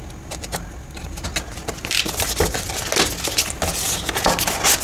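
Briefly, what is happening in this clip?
Thin cardboard retail box being slit with a razor blade and torn open by hand.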